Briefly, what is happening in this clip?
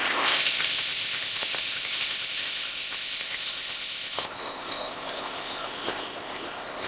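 Steady rush of a shallow, stony woodland stream.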